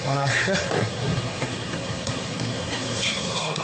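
Hands kneading and slapping ground meat in a stainless-steel bowl, with one sharp knock about a second in and a few lighter ticks. Voices talk briefly near the start and again near the end.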